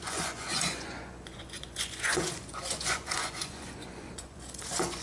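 Kitchen knife sawing through the crisp skin of roast pork belly on a wooden cutting board, a scratchy rasping broken by a few sharp crunches and knocks of the blade.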